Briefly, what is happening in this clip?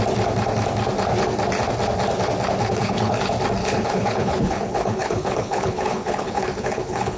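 Doll vertical toy steam engine running at speed, a rapid, even mechanical beat.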